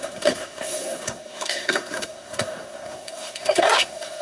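Plastic clicks and taps of a cabin air filter being pushed and worked into its plastic housing behind a truck's glove box, with a louder scraping knock about four seconds in. The filter will not latch because a retaining tab on the housing is broken.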